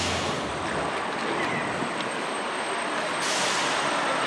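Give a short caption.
Busy traffic and crowd noise at a curbside pickup lane.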